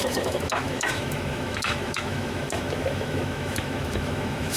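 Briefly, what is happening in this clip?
Kitchen handling sounds: a scattered run of light clicks and knocks as a knife and plastic containers are set down and moved on the counter and cutting board.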